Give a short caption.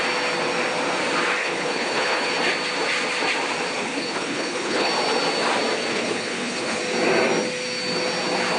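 Hose-fed pet grooming blow dryer running steadily, a loud even rush of air from its nozzle with a few high steady tones from the blower motor.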